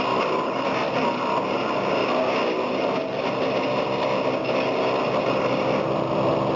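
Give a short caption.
Wood chipper's four-stroke petrol engine running steadily.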